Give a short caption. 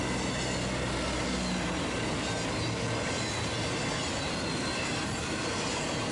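Intermodal freight cars carrying trailers and containers rolling past close by: a steady, loud noise of steel wheels on the rails with faint high squealing.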